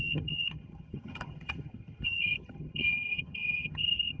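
Motorboat's warning alarm beeping: a high, single-pitched beep repeating in short pulses, pausing for about a second and a half midway and then starting again faster, over a low rumble. Its cause is unknown on board; the passengers wonder whether they are out of gas.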